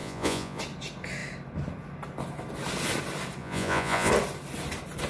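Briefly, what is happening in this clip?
Cardboard shipping box being opened by hand.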